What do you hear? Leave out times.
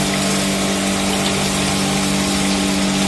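CNC machining centre running, its spindle working a slab under a coolant spray: a steady machine hum with the hiss of spraying water.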